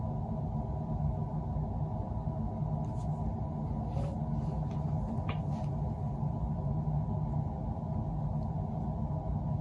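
Steady low background rumble with a faint hum. A few light clicks and taps between about two and a half and five and a half seconds in come from hands handling the book, glue bottle and applicator.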